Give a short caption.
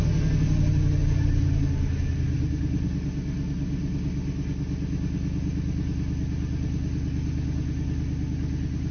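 Two short chimes.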